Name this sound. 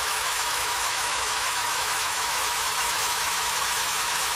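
hiss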